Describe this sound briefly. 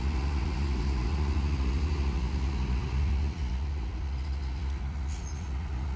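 Dongfeng 8x4 dump truck's diesel engine running under load, a deep steady rumble.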